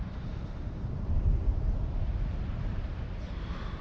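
Wind buffeting the camera microphone during a canopy descent after a BASE jump, a steady low rumble. The jumper takes a sharp breath near the end.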